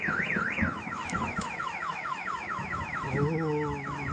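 Car alarm siren sounding, first a wailing tone sweeping up and down about three times a second, then switching after about a second to a rapid run of falling chirps. A lower tone joins briefly near the end.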